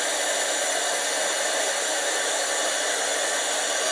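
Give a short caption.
Embossing heat tool blowing hot air steadily to melt white embossing powder on cardstock, a rush of air with a faint constant whine from its fan.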